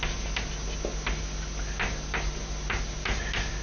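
Chalk writing on a blackboard: a string of quiet, irregular sharp taps as the chalk strikes and lifts from the board between strokes.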